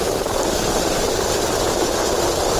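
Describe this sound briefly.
Steady running noise of a road vehicle in motion, heard from inside: engine and tyres on a wet road.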